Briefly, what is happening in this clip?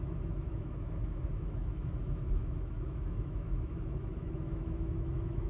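Car cabin road noise while driving: a steady low rumble of tyres and engine, with a faint hum that wavers up and down in pitch.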